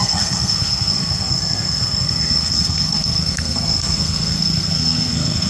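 Steady outdoor background of a low engine-like rumble and a steady high-pitched whine, with two sharp clicks a little after the middle.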